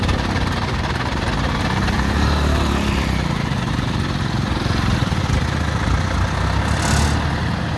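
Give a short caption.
Diesel engine of an ACE hydra mobile crane running as the crane drives slowly along.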